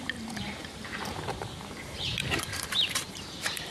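Prosecco poured from the bottle over ice in a wine glass: faint fizzing and crackling, with a few sharper clicks about two to three seconds in.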